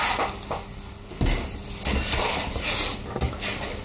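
Metal tools being handled and set down: a few separate knocks and clinks about a second apart, the loudest at the very start and about two seconds in.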